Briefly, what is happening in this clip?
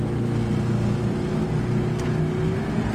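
Suzuki outboard motor on a small aluminium dinghy running steadily under way.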